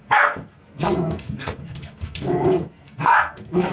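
Golden retriever puppy barking, about five short barks in a row, the loudest near the start and again a little past three seconds in.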